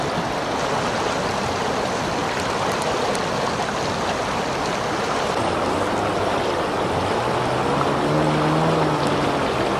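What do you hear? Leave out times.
Shallow river flowing steadily over stones, a constant rushing of water.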